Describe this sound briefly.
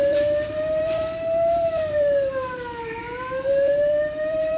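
Level-crossing warning siren wailing.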